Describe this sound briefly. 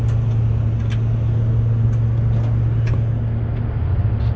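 Heavy diesel truck engine idling steadily.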